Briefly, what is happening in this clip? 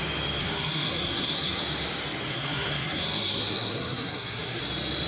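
Monstermax 2's twin Duramax diesel engines running hard while the truck, on blocks, spins its giant tires in the air to sling off mud. A driveline whine climbs steadily in pitch as the wheels speed up.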